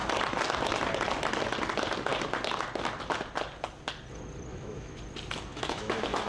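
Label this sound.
applause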